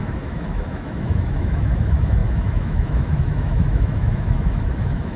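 Low, steady rumble of a jet airliner passing overhead, growing a little louder about a second in.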